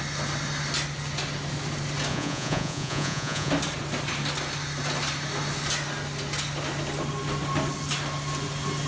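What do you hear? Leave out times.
Sawmill machinery running with a steady low hum, and irregular sharp wooden knocks and clatter as squared timbers move along the roll and chain conveyors.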